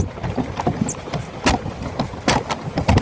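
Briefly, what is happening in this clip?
Pedal boat being pedalled.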